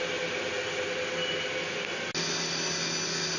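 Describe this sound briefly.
Haas VF-2 vertical machining center spindle running at steady commanded speeds, with a high whine.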